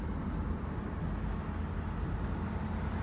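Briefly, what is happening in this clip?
Car driving along a freeway: steady engine and tyre rumble.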